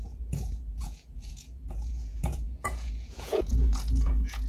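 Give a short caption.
Stuffing of boiled potato, sardine fillets, chopped parsley, onion and raw egg being mashed and stirred with a utensil in a glass bowl: many short, irregular strokes.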